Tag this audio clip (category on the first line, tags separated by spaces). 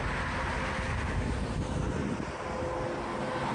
Sound effects > Vehicles
car highway road